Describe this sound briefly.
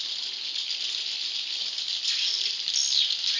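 Many swiftlets twittering together.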